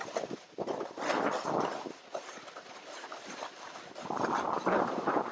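Scraping and chattering of a ride over rough, slushy spring snow, swelling in two long surges with the turns and rattling with small knocks in between.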